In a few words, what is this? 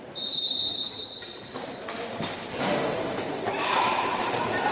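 whistle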